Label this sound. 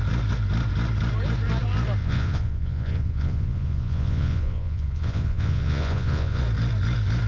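engine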